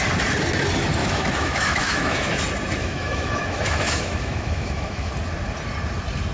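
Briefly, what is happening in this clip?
G8 diesel locomotive sounding its horn.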